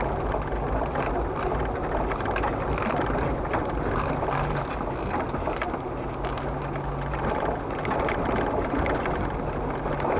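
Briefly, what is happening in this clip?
Jeep Wrangler TJ driving slowly over a rough dirt and gravel trail, heard from inside the cab: the engine runs low and steady under a constant crunch and patter of tyres on gravel and leaves, with scattered knocks and rattles from the body over bumps.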